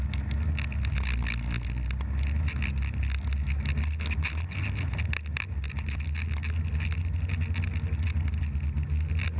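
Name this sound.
snowmobile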